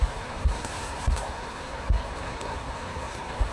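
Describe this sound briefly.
A handful of soft, irregularly spaced low thumps, a few with a sharp click, over a steady hiss and a faint steady high tone.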